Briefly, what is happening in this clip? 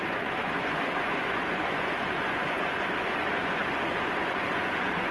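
River water spilling over a low weir and running through shallows over stones, a steady, unchanging rush of water.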